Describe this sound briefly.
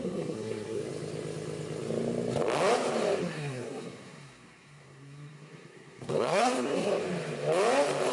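BMW E46 M3's S54 straight-six, breathing through aftermarket Agency Power headers and muffler, idling and free-revved in five blips that each rise and fall back to idle: one.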